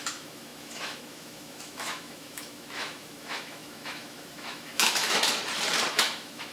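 Crunching of a tortilla chip being chewed, a soft crunch every half second or so. About five seconds in comes a louder crackling rustle of handling that lasts about a second.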